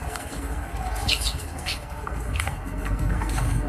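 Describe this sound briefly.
Eurasian tree sparrows pecking rice grains off concrete: scattered light taps and a few short high chirps.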